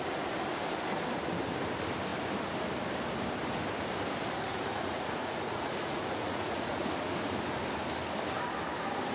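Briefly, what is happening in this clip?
Continuous splashing of swimmers swimming butterfly in an indoor pool, heard as a steady rushing wash of water without distinct separate strokes.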